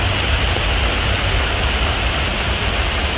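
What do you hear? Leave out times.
Steady rain falling on leaves and a wet paved path: an even hiss with a low rumble underneath.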